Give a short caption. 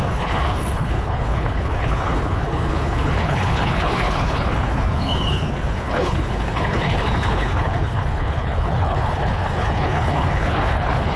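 Wind and road noise from a moving motorbike, with a steady low rumble and the swelling noise of other vehicles passing several times.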